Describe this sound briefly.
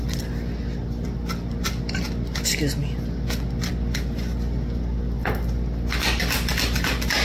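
Tarot cards being shuffled by hand.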